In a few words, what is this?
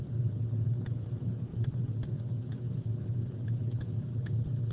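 computer mouse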